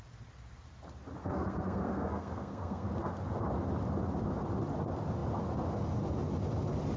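Thunder: a low rumble that swells suddenly about a second in and keeps rolling, with irregular sharper peaks within it.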